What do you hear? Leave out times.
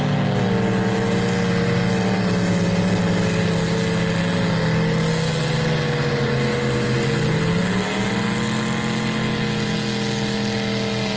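Lifted mud truck's engine running hard at high revs as it churns through a mud pit. Its pitch rises and falls slowly with the throttle.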